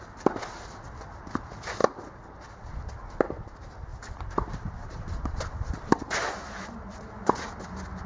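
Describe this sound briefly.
Tennis ball and racket strikes in a rally on a clay court.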